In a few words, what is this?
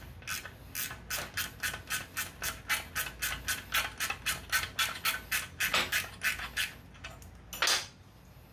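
ratchet wrench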